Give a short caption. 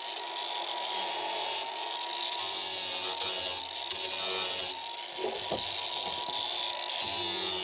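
Random orbital sander running steadily with a constant motor whine as it sands the edges of stacked plywood pieces, the noise dipping briefly a few times as the sander shifts along the wood.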